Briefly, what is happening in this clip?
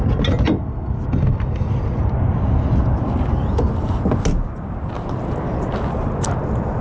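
Dunnage wood being moved on a flatbed trailer.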